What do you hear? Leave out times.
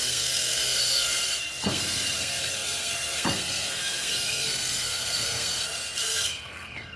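A power tool runs steadily.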